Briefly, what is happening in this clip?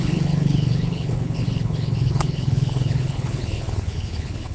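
Lovebirds mating on a perch: faint, repeated high chirps and fluttering wings as one bird mounts the other.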